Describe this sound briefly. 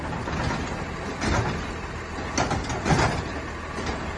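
McNeilus ZR automated side-loader garbage truck on a Battle LET2 chassis, working its route: the engine runs steadily under a thin steady whine, with sudden clanks and air hisses now and then.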